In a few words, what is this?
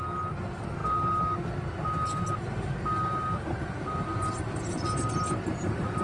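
bulldozer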